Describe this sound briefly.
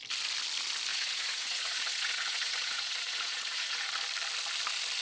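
Whole scale-on fish deep-frying in hot oil in a wok.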